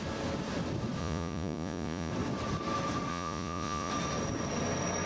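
Train running along the track: a steady rumble with thin, high steady whining tones over it, the highest coming in about three and a half seconds in as the sound grows a little louder.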